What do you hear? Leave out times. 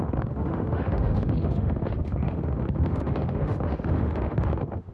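Wind buffeting a phone's microphone at an open car window while driving.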